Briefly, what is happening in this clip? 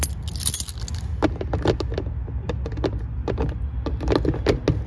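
A bunch of keys jangling while a key unlocks a travel trailer's plastic outdoor-shower hatch.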